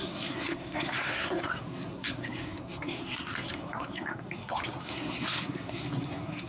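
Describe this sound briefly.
Paddle strokes in shallow, duckweed-covered marsh water, with water trickling and dripping off the blade between strokes.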